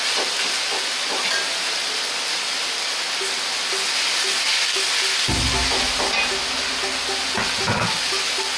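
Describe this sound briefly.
Glass noodles, cabbage and broth bubbling and sizzling in a carbon-steel wok over a high gas flame, with a steady hiss.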